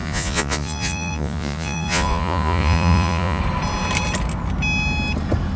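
2008 Subaru Impreza 2.5's flat-four engine started, heard from inside the cabin: a few short high beeps, then the engine catches about two seconds in and settles into a steady idle. It is very quiet on the stock exhaust.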